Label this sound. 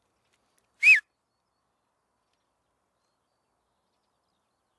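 chirp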